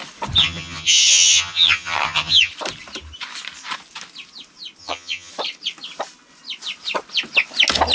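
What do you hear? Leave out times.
Chicks peeping rapidly and continuously, each peep a short high call sliding downward.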